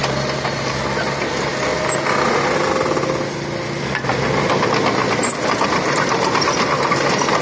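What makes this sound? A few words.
bulldozer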